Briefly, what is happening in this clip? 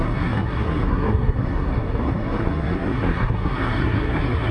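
Sport motorcycle engine running at riding speed under steady wind rush on the camera microphone.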